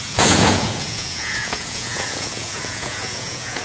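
A large lump of sodium metal reacting with puddle water goes off in one sharp bang about half a second in, followed by a fading hiss and scattered small crackles as the burning pieces react.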